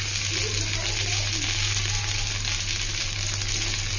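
Chicken and vegetable kebab skewers sizzling in oil on a hot iron tawa, a steady crackling hiss.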